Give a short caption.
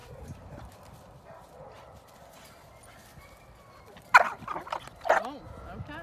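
Dogs at rough play: low scuffling.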